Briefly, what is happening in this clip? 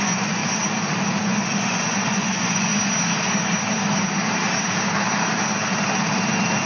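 Puma military helicopter's twin turboshaft engines and rotor running loudly.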